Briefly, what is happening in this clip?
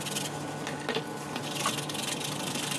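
A cloth rubbing wax into a hardened, wet-formed leather knife sheath, in three faint stretches of rubbing.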